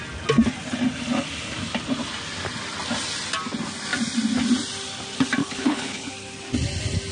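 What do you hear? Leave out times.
Potato pieces sizzling in oil in a large aluminium pot while a metal ladle stirs them, scraping and clinking against the pot.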